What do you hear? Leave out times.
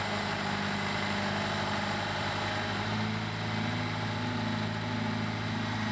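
Engine of a backhoe loader running steadily as it carries a large hay bale in its raised front bucket.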